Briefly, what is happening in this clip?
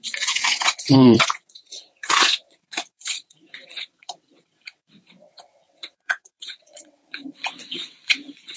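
Close-up eating sounds of crispy Popeyes fried chicken.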